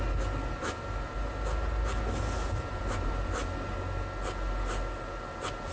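Fineliner pen flicking short strokes on a brown-paper sketchbook page, a faint scratch about twice a second.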